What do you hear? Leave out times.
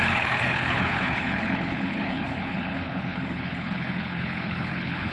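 Massey Ferguson 6028 mini tractor's three-cylinder 1318 cc diesel engine running as the tractor is driven in tight turns.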